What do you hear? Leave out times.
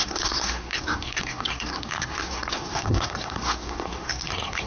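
A cat chewing dry biscuit pieces.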